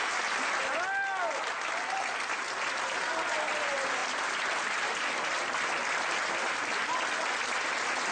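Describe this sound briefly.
Audience applauding steadily, with occasional voices calling out over the clapping.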